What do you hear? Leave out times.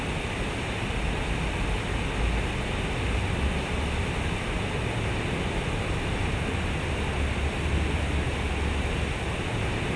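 Water from a large concrete fountain pouring from its spouts and splashing into the pool, a steady rushing hiss with a low rumble underneath.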